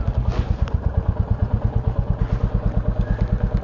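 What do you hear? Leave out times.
Royal Enfield Classic 350's single-cylinder engine running at idle with an even beat of firing pulses.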